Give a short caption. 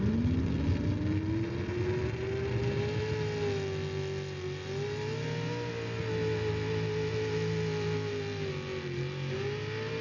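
Chevrolet square-body pulling truck's engine revving hard under the load of a pull.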